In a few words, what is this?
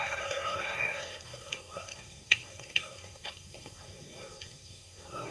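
rooster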